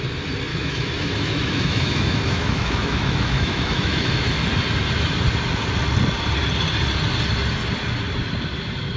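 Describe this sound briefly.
ALn 663 and ALn 668 diesel railcars running through a station without stopping.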